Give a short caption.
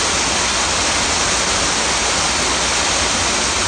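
Small garden waterfall splashing into a pool, mixed with falling rain: a steady, even rush of water that does not change.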